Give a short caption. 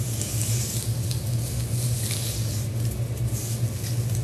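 Abalone sizzling on a hot steel teppanyaki griddle as it is sliced, with a few light clicks of the knife against the plate, over a steady low hum.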